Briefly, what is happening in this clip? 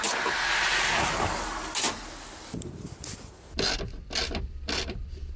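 Clicks, knocks and metal-on-metal clatter of hand tools and parts: a socket wrench turning bolts on the Prius hybrid battery case and brackets, and metal panels being fitted back.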